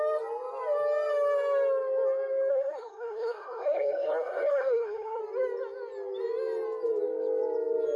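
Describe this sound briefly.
Several wolves howling together in a chorus, their long gliding howls overlapping at different pitches.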